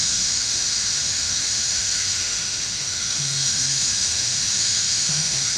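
Steady high-pitched hiss of forest insects droning without a break.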